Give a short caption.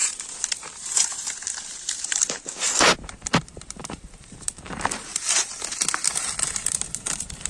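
Small campfire of dry twigs and grass being lit and fed: rustling and crackling of dry twigs, with several sharp snaps of sticks.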